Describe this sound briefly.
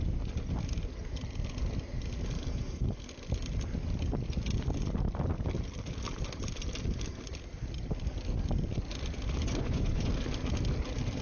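Wind buffeting an action camera's microphone as a mountain bike descends fast on a dirt trail, with tyre noise on the dirt and a dense run of knocks and rattles from the bike over bumps.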